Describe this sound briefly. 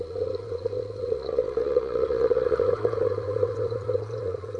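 Muffled underwater sound in a garden pond: a steady hum with bubbling and crackling from an aerator's rising bubble stream, swelling and fading in loudness. A lower hum comes and goes.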